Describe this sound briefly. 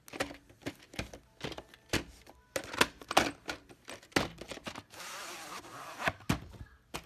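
Hard plastic VHS tape case and cassette being handled: an uneven run of clicks and knocks.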